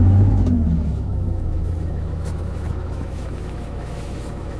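Åkerman H3MB excavator's diesel engine revving briefly as the throttle is opened: the pitch rises and falls back within about a second. It then runs on steadily, slowly getting quieter.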